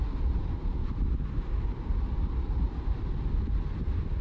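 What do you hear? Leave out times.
A car driving steadily on the road: a constant low rumble of road and engine noise with no breaks or distinct events.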